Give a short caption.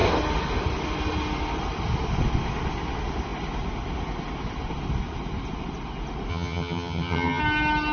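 Passenger train of ICF coaches rushing past close by, wheels on rail.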